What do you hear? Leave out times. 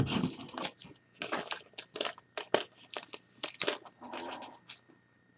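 Irregular rustling and crinkling from cards and their plastic sleeves being handled and shuffled through.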